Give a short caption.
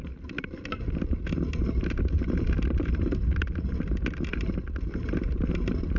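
A vehicle riding over a rough dirt track, heard as dense rumbling and rattling with many quick knocks.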